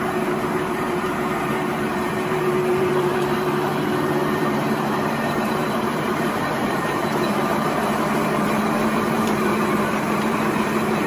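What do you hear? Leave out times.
Automatic glue-lamination napkin tissue machine running at production speed: a steady, dense machine noise from its motors and rollers, with a few held hum tones over it.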